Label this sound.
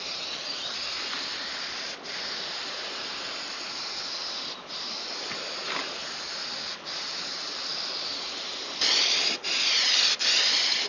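spray can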